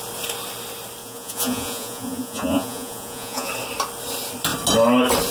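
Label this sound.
dog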